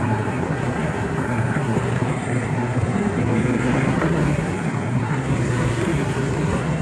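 Busy street traffic: motorcycle and car engines running, with a steady road noise.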